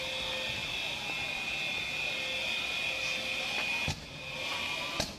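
Steady high-pitched alarm tones ringing over a rushing hum in the street after a bomb blast, with two short clicks, each with a brief dip in the sound, about four and five seconds in.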